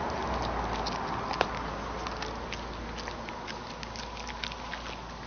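Dog gnawing a raw beef rib: faint, irregular clicks and crunches of teeth on bone and meat, with one sharper click about one and a half seconds in. A low rumble runs underneath and stops near the end.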